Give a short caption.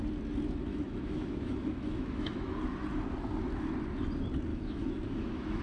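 Steady wind and road rumble from riding a bicycle.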